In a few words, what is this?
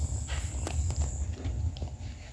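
tapping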